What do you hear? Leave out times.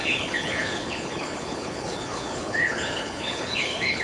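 Birds calling.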